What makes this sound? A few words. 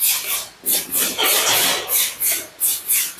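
paintbrush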